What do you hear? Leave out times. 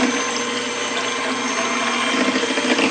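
Electric hand mixer running at a steady speed, its beaters churning thin pancake batter, with a few brief knocks of the beaters against the bowl.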